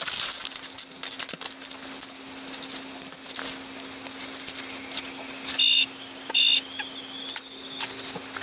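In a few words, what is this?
plastic bricks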